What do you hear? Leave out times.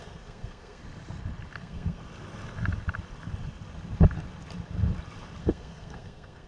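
Wind buffeting the microphone over the wash of surf breaking on rocks, gusting up and down.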